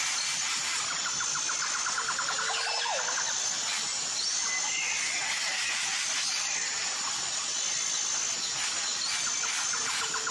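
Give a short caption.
Outdoor nature ambience: birds chirping and calling over a steady high insect buzz.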